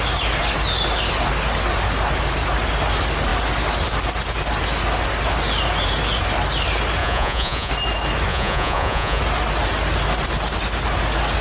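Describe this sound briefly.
Birds calling over a steady hiss.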